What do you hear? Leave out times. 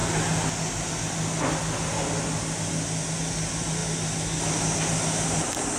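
Large oil/chemical tanker underway, its engine giving a steady low drone under a noisy rushing haze.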